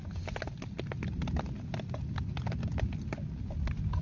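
Wood stove fire crackling: irregular sharp pops and clicks, several a second, over a steady low rumble.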